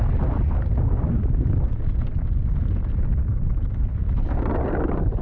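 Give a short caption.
Wind buffeting the microphone of a helmet-mounted camera on a downhill mountain bike at speed, with the tyres rolling over gravel and rock.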